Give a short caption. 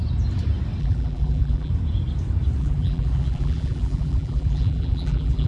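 Outdoor ambience: wind rumbling on the microphone.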